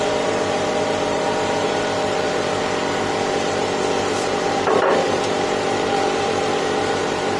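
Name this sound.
spray gun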